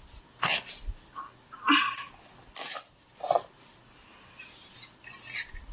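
Small clear plastic cup with a red base being handled: about five sharp plastic clicks and taps, with light rubbing and scraping between them.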